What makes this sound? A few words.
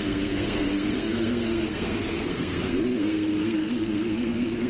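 motorcycle engine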